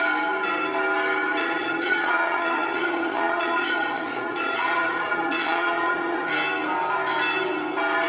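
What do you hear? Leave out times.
Full solemn peal of a cathedral's large bronze swinging bells: five of its six-bell ring in E-flat (all but the fourth bell), swung electrically in the Italian 'a slancio' way. Their strikes overlap continuously with no pause.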